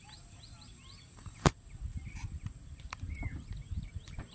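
A single sharp knock about one and a half seconds in, then irregular soft knocks and rumbling as a fishing handline is handled over a wooden boat. Faint bird chirps sound throughout.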